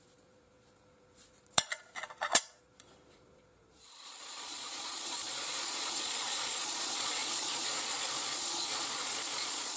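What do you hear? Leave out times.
A few metal parts clink together.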